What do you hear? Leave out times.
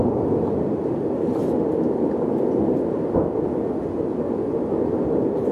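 Distant fireworks display: a continuous rolling rumble of shell bursts.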